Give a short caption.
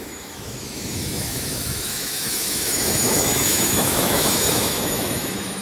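Turbine helicopter running on the ground with its rotor turning.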